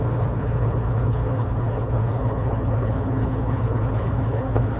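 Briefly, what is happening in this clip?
Semi truck's diesel engine running steadily as the truck moves slowly, heard from inside the cab: a constant low drone.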